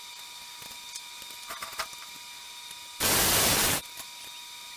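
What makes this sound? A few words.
circular saw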